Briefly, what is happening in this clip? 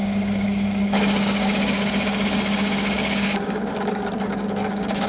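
Benchtop drill press motor running with a steady hum while a steel scissor blade is held against the spinning abrasive disc in its chuck, giving a hissing scrape.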